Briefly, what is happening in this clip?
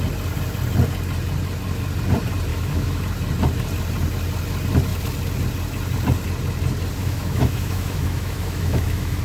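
Steady low rumble of a vehicle's running engine heard from inside the cabin, with frequent light taps of rain on the roof and windshield.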